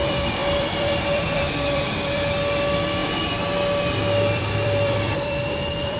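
Long-reach drywall sander running against a plasterboard ceiling, with its dust-extraction vacuum: a loud, steady machine whine with a slightly wavering high pitch over a hiss.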